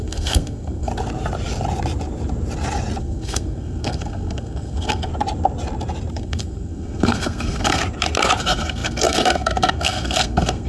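A cardboard trading-card box being opened by hand: faint rustles and small scrapes, then a burst of louder tearing and scraping of the cardboard about seven to ten seconds in.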